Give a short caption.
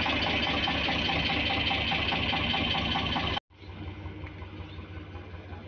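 Eicher tractor's diesel engine running steadily while pulling a mouldboard plough through soil, with a few sharp clanks along the way.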